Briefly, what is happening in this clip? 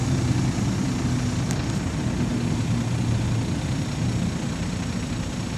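Engine of a ChME3 diesel shunting locomotive running as it hauls freight wagons across a road level crossing, with the wagons rolling past.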